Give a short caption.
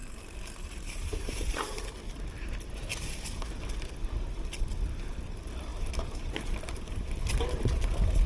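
Cube Cross Race gravel bike riding over a dirt forest trail: tyres rolling on dirt with a steady low rumble, and frequent short rattles and knocks as the bike goes over bumps.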